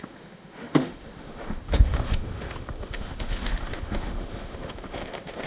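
Footsteps over wood-chip mulch, with rustling and low thuds from a body-worn camera jostled as the wearer walks. A single sharp knock comes about a second in, before the walking starts.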